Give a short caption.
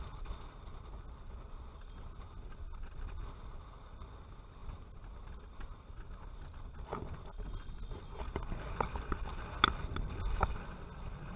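Steady low rumble of wind on the microphone.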